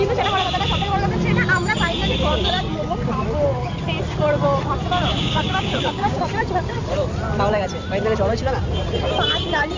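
People chattering over a steady low rumble of vehicle traffic.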